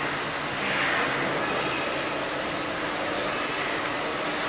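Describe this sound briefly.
Perun MDS-170 electric multi-rip circular saw machine (two 45 kW motors) running with a steady hum.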